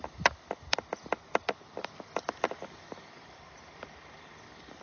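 A quick, irregular run of sharp clicks, about four or five a second, that stops about three seconds in, leaving only faint steady background.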